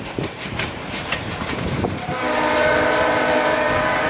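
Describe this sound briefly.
Locomotive air horn sounding two long blasts, a short one and a final long one, the pattern blown for a road crossing, over the rumble of the moving train.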